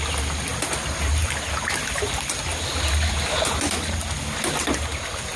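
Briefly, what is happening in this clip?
Water sloshing and splashing as people wade through a shallow muddy pond, dragging a fine-mesh net through it. A few sharp clicks or knocks stand out over a low, uneven rumble.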